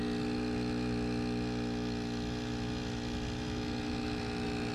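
Honda GX35 35cc four-stroke, air-cooled engine on a kayak drop-in drive, running steadily near full throttle with an even pitch that does not change, heard from right beside the engine.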